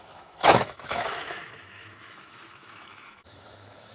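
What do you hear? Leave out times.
Plastic toy train set.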